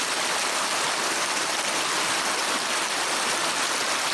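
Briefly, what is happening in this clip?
Shallow mountain stream rushing over rock slabs and around boulders: a steady, unbroken rush and splash of water.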